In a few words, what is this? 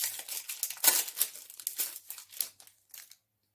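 foil wrapper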